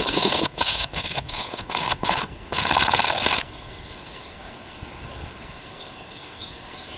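Handling noise on a trail camera's own microphone: a run of loud rubbing and scraping bursts, about six in the first three and a half seconds, as the camera is handled. Faint bird chirps follow near the end.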